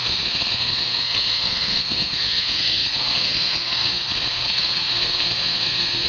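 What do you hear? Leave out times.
12-volt electric chainsaw chain sharpener running, its small grinding wheel grinding the saw chain's cutter teeth with a steady, high-pitched grinding whine.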